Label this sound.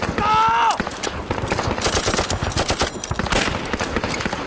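gunfire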